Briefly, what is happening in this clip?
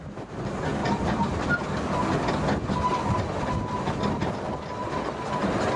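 Narrow-gauge steam train of the Groudle Glen Railway heard from an open carriage: wheels running and clattering on the track, with a thin squeal from the wheels on the curves coming and going.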